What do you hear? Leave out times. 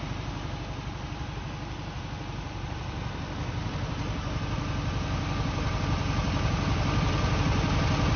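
1961 VW Kombi's air-cooled flat-four engine revved by hand at the carburettor throttle.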